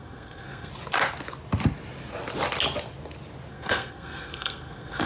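Makeup compacts and brushes being handled: several sharp clicks and light knocks as cases are picked up, opened and set down. The loudest click comes about half a second in.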